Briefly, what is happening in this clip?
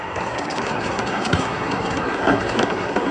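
Hammer and flat pry bar knocking and prying at asphalt shingles and roofing nails around the base of a rooftop package unit, in several bursts of sharp knocks and clicks. Between the bursts runs a steady rushing noise.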